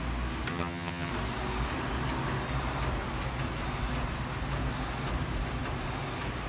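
Epson L1300 inkjet printer printing: a steady mechanical whir of the print head carriage and paper feed, with faint repeated ticks, as the sticker sheet advances out of the printer.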